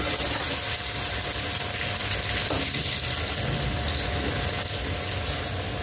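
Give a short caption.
Boiled cassava pieces deep-frying in hot oil in a wok, a steady sizzle and crackle.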